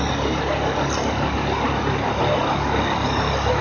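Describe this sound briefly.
Steady engine and road noise from cars, with a low hum throughout.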